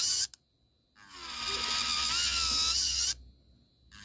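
Electric nail drill grinding lifted acrylic off a fingernail in spells: a short one at the start, about two seconds from about a second in, and another near the end. Its pitch wavers as the bit bears on the nail.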